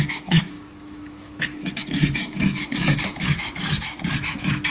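Black pug panting rapidly in quick short breaths, about three a second, while whelping her first litter. Towel rustles as gloved hands handle her.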